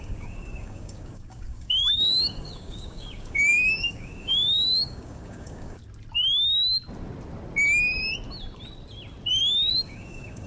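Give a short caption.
Female Oriental magpie-robin whistling, the call a female uses to draw males.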